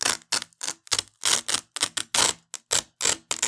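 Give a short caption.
Yellow Velcro strap being ripped off a wide black Velcro strap in a string of short, crunchy tearing rips.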